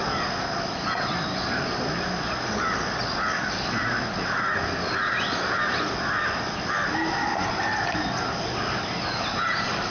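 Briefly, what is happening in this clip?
Crows cawing over and over in quick runs, with faint high chirps of smaller birds.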